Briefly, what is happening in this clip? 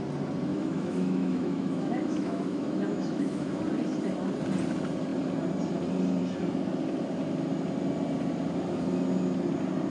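Cabin sound aboard a 2009 Orion VII NG diesel-electric hybrid city bus under way.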